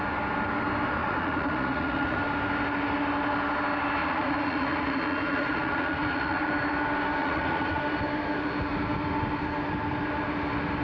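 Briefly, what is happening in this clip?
Aircraft engines running steadily: a loud rush with several steady whining tones on top.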